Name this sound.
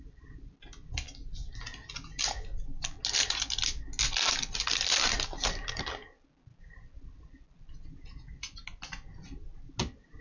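card pack wrapper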